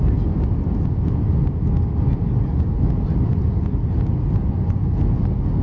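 Steady cabin noise inside an Airbus A319 on its arrival descent: a loud, even, low rumble of jet engines and airflow over the fuselage, with a faint steady tone above it.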